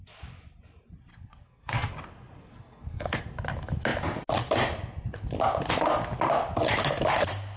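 Speed Stacks plastic sport-stacking cups being rapidly stacked up and down on a timing mat: about one and a half seconds in, a fast, dense run of hollow plastic clacks and knocks starts and lasts about six seconds.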